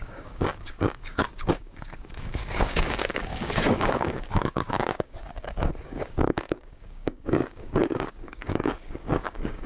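Close-up crunching and chewing of a mouthful of freezer frost: a quick, uneven run of crisp crunches, denser and crackly for about a second and a half from three seconds in.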